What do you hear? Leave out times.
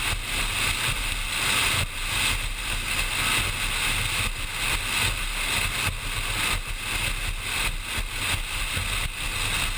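Offshore powerboat running steadily at speed: a continuous engine drone mixed with rushing water and wind buffeting the bow-mounted microphone.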